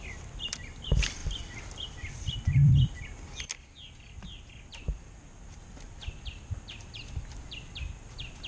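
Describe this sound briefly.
Songbirds chirping and singing in repeated short phrases.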